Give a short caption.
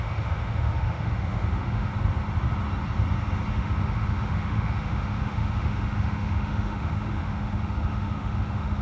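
ANA Airbus A320-family jet airliner's engines running as it rolls away along the runway.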